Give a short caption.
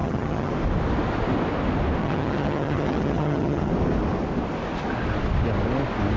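Sea surf washing and foaming over a rocky shore ledge, a steady rushing wash, with wind buffeting the microphone as a low, uneven rumble.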